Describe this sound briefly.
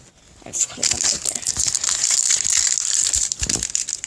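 Foil Pokémon booster-pack wrappers crinkling and crackling as they are handled and torn open.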